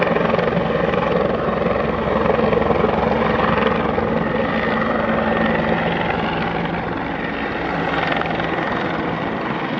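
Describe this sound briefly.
Bell 412 twin-turboshaft, four-blade helicopter flying past, its rotor and turbine sound steady and loud.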